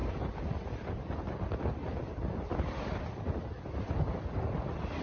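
Kanpur Shatabdi Express coaches passing at speed on the next track, heard from the open door of another moving train: a loud rushing noise with dense wheel-on-rail clatter and heavy wind buffeting on the microphone.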